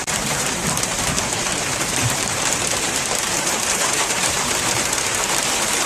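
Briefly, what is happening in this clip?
Steady rain falling, with low rolls of thunder.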